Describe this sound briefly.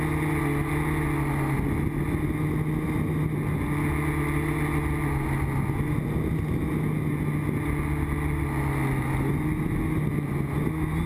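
Quadcopter's electric motors and propellers buzzing steadily, heard close up from on board, the pitch wavering a little with throttle changes.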